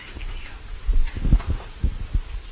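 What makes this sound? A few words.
room noise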